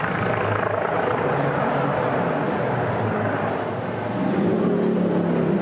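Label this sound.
engine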